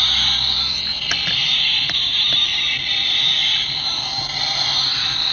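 Pull-back spring motor of a die-cast toy car whirring steadily as its wheels are rolled and spin, with a few light clicks.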